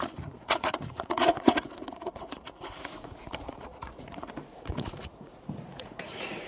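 Irregular clattering knocks and footfalls on a wooden boardwalk, mixed with the rattle of carried gear and camera handling; busiest in the first couple of seconds, then sparser, with one heavier thump about five seconds in and a soft rustle near the end.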